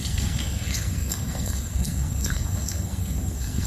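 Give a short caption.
A macaque biting and chewing small green fruits, with irregular crisp crunches and clicks.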